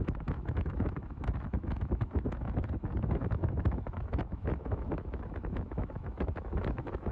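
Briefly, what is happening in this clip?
Wind buffeting the microphone from a moving car, a loud, uneven rush with the car's road noise underneath.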